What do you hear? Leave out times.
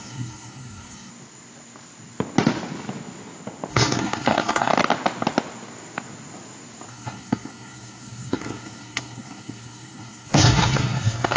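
Aerial firework shells bursting.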